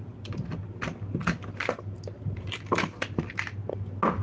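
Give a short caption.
AA batteries being pushed into the battery compartment of a battery-operated plastic toy crocodile. Irregular small clicks and knocks of battery against plastic.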